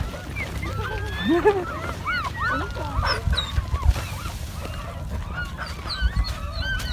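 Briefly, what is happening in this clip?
A litter of newborn puppies squealing and whimpering together, many short high cries that rise and fall, overlapping without a break. A few sharp knocks stand out.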